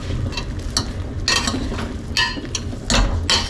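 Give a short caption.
Steamed potatoes being mashed with butter in a copper saucepan with a metal potato masher: repeated sharp knocks of metal against the pan, a few ringing briefly.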